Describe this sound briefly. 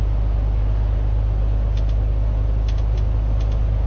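Steady low drone of a MAN TGX 470 truck's diesel engine and road noise, heard from inside the cab while driving.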